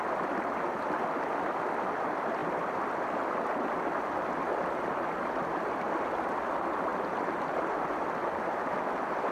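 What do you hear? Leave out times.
A shallow stream rushing steadily over rocks in a riffle, an even, unbroken water noise.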